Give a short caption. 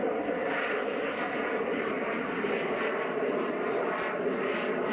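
Lockheed Martin F-22 Raptor's twin Pratt & Whitney F119 turbofan jet engines running in flight: a loud, steady jet roar as the fighter climbs, with a few faint tones sliding slowly lower.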